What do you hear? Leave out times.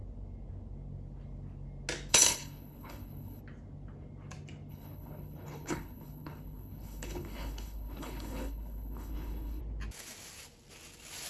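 Wooden spoon stirring coffee in a glass French press.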